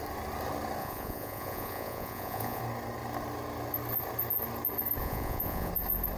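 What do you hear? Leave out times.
Hero Xpulse 200 4V's single-cylinder engine running at low speed on a rocky dirt track.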